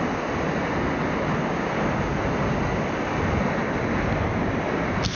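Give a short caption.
Waterfall at very close range: a loud, steady rush of falling water, with spray hitting the camera in the flow.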